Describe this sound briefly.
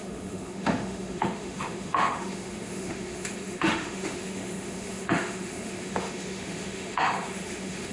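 Plastic spatula stirring and turning shrimp in a nonstick frying pan: irregular clicks, taps and short scrapes against the pan, a few with a brief ring, over a steady low hum.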